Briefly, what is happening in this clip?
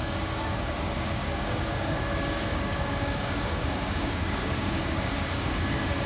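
Truck-mounted suction road sweeper running, its engine and suction fan making a loud, steady rushing noise with a few faint steady whining tones.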